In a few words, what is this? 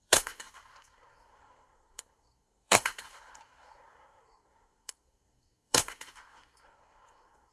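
rifle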